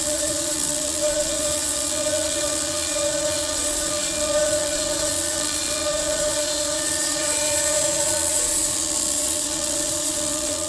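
Haase ALS1208 CNC router running with its vacuum-table pump switched on: a steady machine drone with two steady hums over a rough, wavering low rumble.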